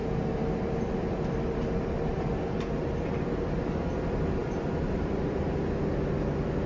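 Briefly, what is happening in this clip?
Scania L94UB single-deck bus's 9-litre diesel engine and drivetrain heard from inside the saloon as the bus pulls away.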